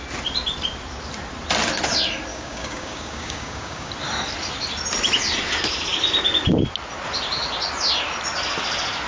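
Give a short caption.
Goldfinch of the large Siberian form (Carduelis carduelis major) calling and twittering, with thin downward-sliding notes and short chirping runs.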